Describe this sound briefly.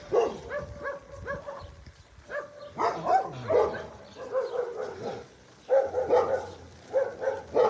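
Dogs barking in runs of short barks.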